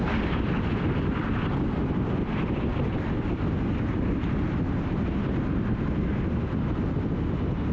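Steady wind rush and road rumble from a camera mounted on the hood of a Dodge Hellcat cruising at a constant speed, with wind hitting the microphone.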